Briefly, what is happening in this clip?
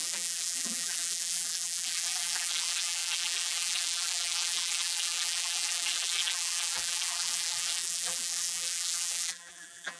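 Julienned radish sizzling in a nonstick frying pan as it is stir-fried, with a spatula scraping and knocking against the pan.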